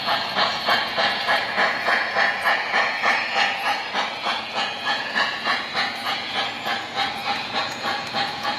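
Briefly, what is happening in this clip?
MTH O scale 0-6-0 steam locomotive's onboard sound system chuffing in a steady, even rhythm as the model runs along the track.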